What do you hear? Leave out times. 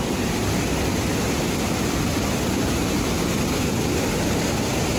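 Waterfall.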